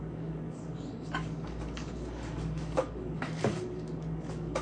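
Lab-kit bottles and packaging being handled in a cardboard box: a few short clicks and light knocks, the loudest about three seconds in, over a steady low hum.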